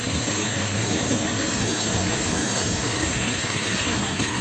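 Bajaj Pulsar 220F's single-cylinder engine running steadily, its carburetor freshly cleaned and refitted but not yet adjusted.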